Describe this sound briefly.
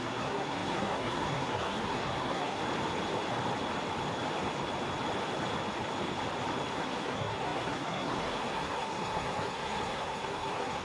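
Water rushing steadily over rocks in a fast stream, an even unbroken rushing noise.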